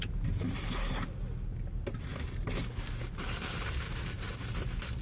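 Takeout food packaging being handled: irregular crinkling and rustling with small clicks and scrapes.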